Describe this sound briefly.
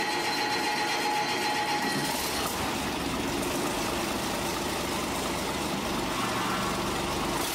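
Large turbocharged diesel engine running loud.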